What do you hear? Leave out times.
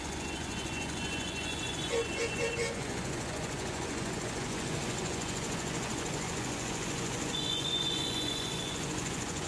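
Heavy diesel engine running steadily.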